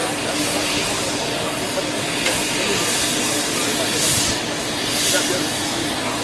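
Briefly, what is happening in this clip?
Steady aircraft engine noise, a continuous rush with a constant hum, with indistinct voices of people nearby.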